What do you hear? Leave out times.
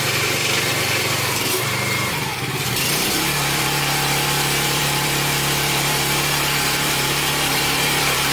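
The small petrol engine of a 30-ton hydraulic log splitter running steadily.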